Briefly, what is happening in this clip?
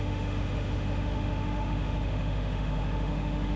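JCB 524-50 telehandler's 75 hp diesel engine running while the boom hydraulics raise and extend the boom.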